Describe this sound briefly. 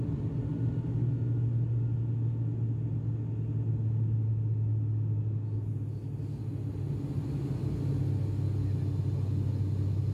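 Turboprop airliner's engine and propeller droning steadily, heard from inside the cabin.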